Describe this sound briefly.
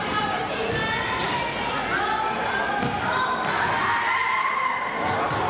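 Basketball being dribbled on a hardwood gym floor during a youth game, with sneakers squeaking and players and onlookers calling out, all echoing in the large gym.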